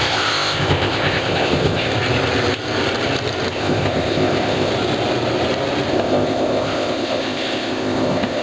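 A pack of Legend race cars running together at speed, a dense mass of engine noise. The pitch rises through the second half as the field accelerates.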